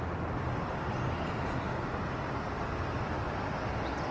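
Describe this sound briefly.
Steady outdoor background noise with the low hum of distant vehicles.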